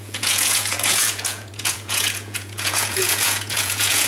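Greaseproof paper crinkling and rustling as hands press and smooth it into a greased baking tray, in irregular crackles.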